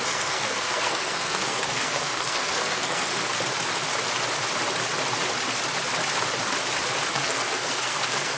stream runs through a high cascade, / run off from lake Anza
California, United States of America, 26 March 2010, 16:00